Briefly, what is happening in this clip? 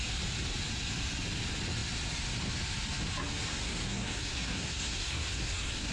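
Shelled corn pouring out of a grain truck's hopper gates through a steel grate into an elevator pit: a steady rushing hiss with a low rumble underneath.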